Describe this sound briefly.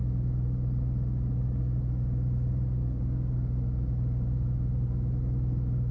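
Rotax 582 two-stroke engine of an X-Air microlight running at low ground power with the propeller turning.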